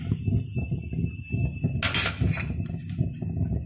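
Cut gram-flour (besan) pieces being put into a steel pot of thin curry: soft, irregular handling and kitchen noises, with one sudden, louder noise about halfway through.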